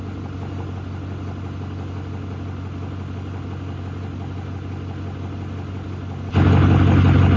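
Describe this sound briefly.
Common-rail diesel truck engine starting up and settling into a steady idle just after a new fuel feed line to its CP3 injection pump was installed.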